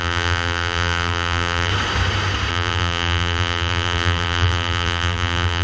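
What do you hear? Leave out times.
Motorcycle riding at road speed: its engine running steadily, under heavy wind rushing over the camera microphone.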